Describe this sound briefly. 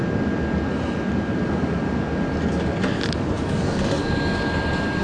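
Helsinki city tram running along its rails, heard from inside the car. The wheels rumble, with scattered clicks and knocks over a steady high whine.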